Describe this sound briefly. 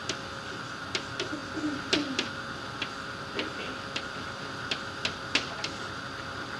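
Irregular light clicks and taps, a dozen or so.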